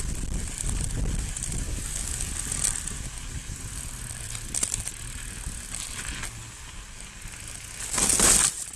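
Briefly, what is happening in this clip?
Mountain bike riding over snow, heard from a camera mounted on the bike.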